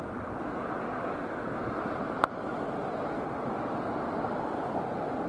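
A single sharp crack of a cricket bat striking the ball about two seconds in, over steady wind noise on the microphone.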